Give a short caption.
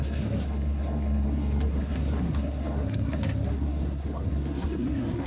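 Thalys TGV high-speed train running, heard inside a passenger car: a steady low rumble with a constant hum and occasional faint clicks.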